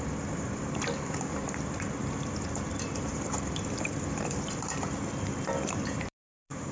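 Soaked lumps of multani mitti (Fuller's earth clay) squished and handled by hand in water in a steel bowl: scattered soft wet squelches and small clicks over a steady background hiss. The sound cuts out completely for a moment near the end.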